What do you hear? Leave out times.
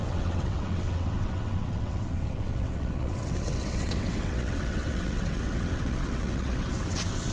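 Heavy diesel engine idling steadily.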